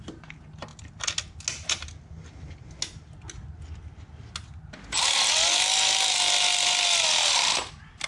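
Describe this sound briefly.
Light metallic clicks and taps as bolts and a socket are handled.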